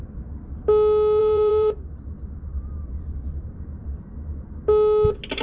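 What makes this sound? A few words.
intercom tone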